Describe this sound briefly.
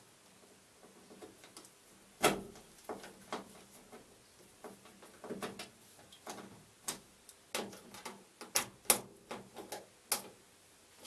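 Irregular clicks, knocks and short scrapes of tools and fittings being handled against the metal back panel of a washing machine.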